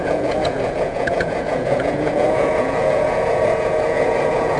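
Model train running along layout track, heard up close from the train: a steady motor and wheel hum with a few light clicks about half a second in.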